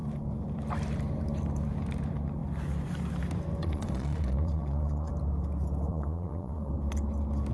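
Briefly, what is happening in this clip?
Kayak on open water: a steady low rumble with a faint low hum, and small knocks and clicks from handling gear in the boat.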